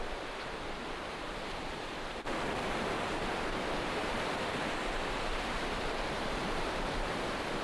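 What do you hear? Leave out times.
Gulf surf washing onto a sandy beach: a steady rush of noise.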